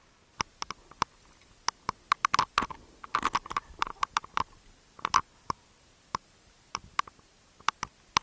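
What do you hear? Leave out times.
Scuba diver's exhaled regulator bubbles, heard underwater as irregular clusters of crackling clicks and pops, with short quiet gaps between breaths.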